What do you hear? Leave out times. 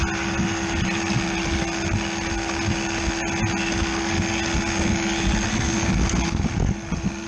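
Battery-powered Lego Duplo toy train's small electric motor whirring with a steady hum, with many irregular plastic clicks and knocks over it.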